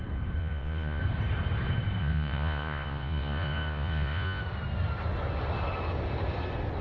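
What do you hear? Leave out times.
Boeing 757 jetliner on landing approach: its jet engines whine in two high steady tones over a constant low rumble.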